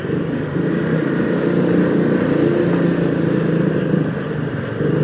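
Motorcycle engine running as the bike rides along at low speed, a steady hum that grows a little louder about half a second in.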